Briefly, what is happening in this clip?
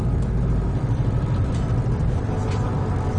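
A New Routemaster hybrid double-decker bus running, heard from inside the bus.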